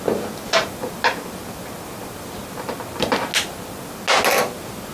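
Short, scattered clicks and crinkles of small windshield repair kit parts being handled. A few come in the first second or so, a cluster follows around three seconds in, and the loudest comes about four seconds in.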